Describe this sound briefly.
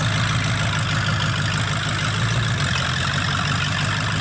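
Vintage tractor engine running steadily and loudly under load while it pulls a plough through the soil.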